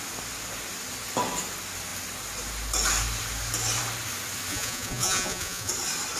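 Metal spatula stirring and scraping chicken, potatoes and vegetables around a metal karahi, with several scrapes and knocks from about a second in, over a steady frying sizzle.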